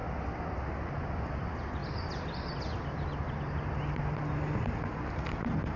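Open-air ambience: a steady low rumble, a few faint high bird chirps about one and a half seconds in, and a run of sharp clicks and taps in the second half.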